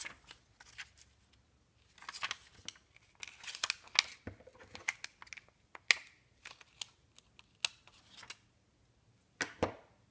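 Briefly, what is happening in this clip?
Hands handling a corrugated-cardboard card on a cutting mat and pressing down a stick-on rhinestone border: scattered clicks, taps and paper rustles.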